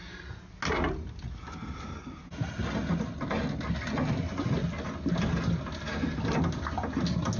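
A sharp knock about half a second in, then leftover water trickling and splashing out of an Ideal Logic combi boiler's pipework as its flow turbine is undone.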